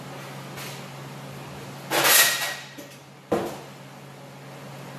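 Steel tools being handled while a pry bar is fetched: a scraping metal clatter about two seconds in, then a single sharp knock, over a steady low hum.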